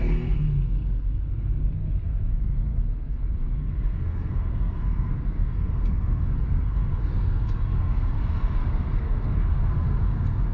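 Steady low road rumble of a moving car heard from inside the cabin, engine and tyre noise, cutting off suddenly near the end.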